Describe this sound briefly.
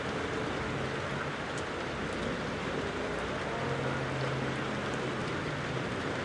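Steady rain falling.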